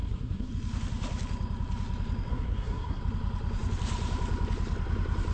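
A small vehicle engine running steadily with a low, even pulsing. A thin steady whine joins about half a second in, and a couple of brief scrapes come from the hog being dragged through brush on a strap.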